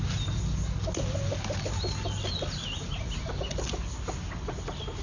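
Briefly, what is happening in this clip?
Small birds chirping.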